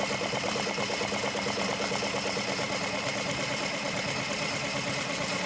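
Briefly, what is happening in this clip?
Multi-needle embroidery machine stitching lettering into a shoe upper, a fast, steady needle clatter.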